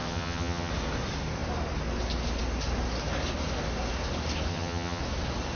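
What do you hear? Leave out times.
A pot of liquid boiling hard over a gas burner: a steady bubbling hiss, with a couple of brief sharp knocks.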